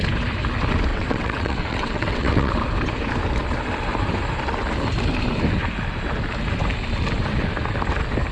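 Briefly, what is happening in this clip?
Mountain bike riding fast down a dirt forest trail: tyres running over dry leaves, dirt and stones, with the bike rattling and knocking over bumps and wind buffeting the microphone.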